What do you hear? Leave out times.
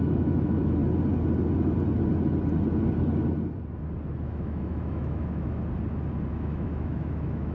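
Cabin noise of a Boeing 737-900ER in cruise: a steady, deep roar of its CFM56 engines and the airflow, heard from a window seat over the wing.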